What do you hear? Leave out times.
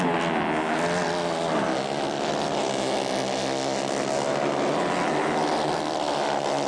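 Several racing kart engines running hard at once, their pitch rising and falling as the karts accelerate, lift and pass by.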